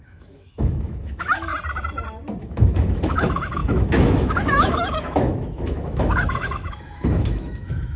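Farmyard poultry gobbling in several rapid warbling bursts, over heavy knocks and thumps at a livestock trailer being loaded.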